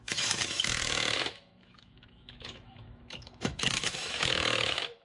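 Cordless impact wrench hammering in two bursts of about a second each, driving a keyed anti-theft lug bolt socket on a wheel. The socket is skipping on the locking lug bolt, so the wrench doesn't seat it. A few light clicks come between the bursts.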